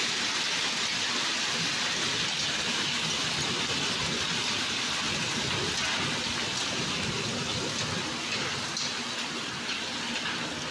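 Hailstorm: hail and rain falling steadily on hard ground, with scattered sharp ticks of hailstones striking surfaces.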